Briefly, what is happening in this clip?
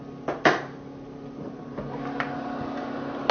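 Handling sounds at an electric egg incubator: several sharp knocks and clatters.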